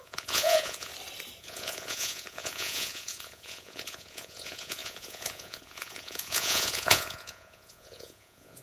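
Crinkling and rustling of plastic packaging being handled, in uneven spells, loudest about six and a half seconds in, then dying away.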